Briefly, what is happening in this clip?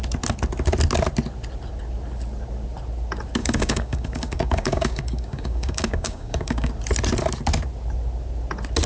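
Typing on a computer keyboard: a quick, irregular run of key clicks in bursts with short pauses.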